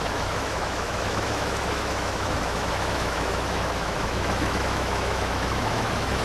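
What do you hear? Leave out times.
Steady rush of river water.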